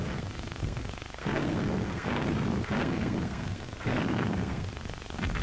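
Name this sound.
artillery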